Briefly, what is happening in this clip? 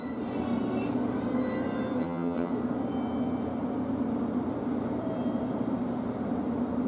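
JR Kyushu KiHa 200 series diesel railcar pulling into a platform under a station roof, with a steady rumble of engine and running gear.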